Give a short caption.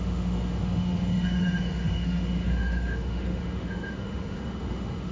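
CTA 5000-series rapid-transit train pulling out of the station and running past along the platform, a steady rumble of wheels and motors.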